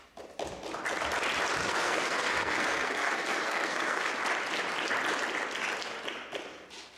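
A crowd of guests applauding: a few scattered claps build within a second into full applause, which holds steady, fades slightly and stops abruptly near the end.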